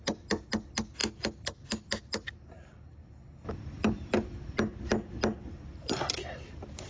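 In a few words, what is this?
hammer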